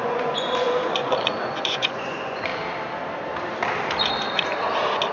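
Indoor ball game in a sports hall: short high squeaks of shoes on the floor and sharp knocks of the ball over a murmur of voices.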